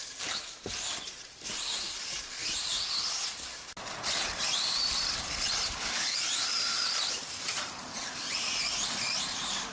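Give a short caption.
Radio-controlled short-course trucks driving on a dirt track, their motors giving a high whine that rises and falls over and over as they accelerate and slow through the corners.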